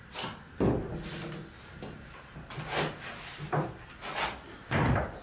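Irregular knocks and thumps of wood on wood from a wooden ladder and loft boards, about ten in all. The two loudest, about half a second in and near the end, have a short hollow ring.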